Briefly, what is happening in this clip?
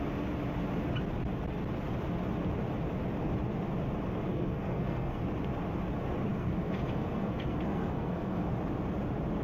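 Coach engine drone and road noise heard from inside the moving bus's cabin, steady and deep throughout.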